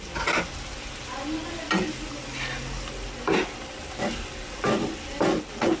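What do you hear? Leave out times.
Wooden spatula stirring squid and sauce in a wok, scraping and knocking against the metal pan in short strokes.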